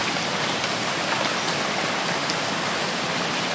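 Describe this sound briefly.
Steady rain falling: an even, unbroken hiss of many drops at a constant level.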